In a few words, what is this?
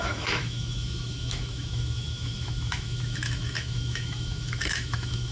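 guitar pedals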